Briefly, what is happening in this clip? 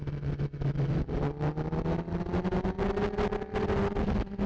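Sport bike engine through an Austin Racing aftermarket exhaust, running in gear while riding.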